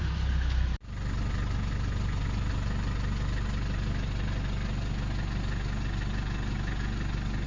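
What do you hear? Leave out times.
A vehicle engine idling steadily at an even pitch.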